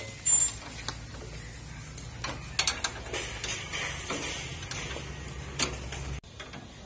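Spanner clinking and knocking on the steel sidecar mounting bolts and bracket as they are loosened: scattered sharp metallic clicks over a low steady hum that cuts off near the end.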